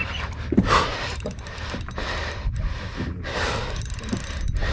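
Spinning reel being cranked during a fight with a tuna, its hissing, clicking noise coming in pulses over a steady rumble of wind and boat.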